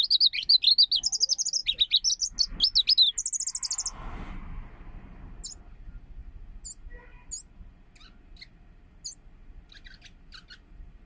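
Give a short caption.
Caged leaf warbler singing: three bursts of rapid, high trilled notes.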